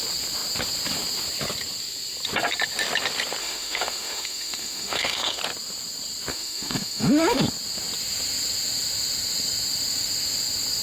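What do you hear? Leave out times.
Steady high buzzing of forest insects. Over it come a few short bursts of crackling and knocking.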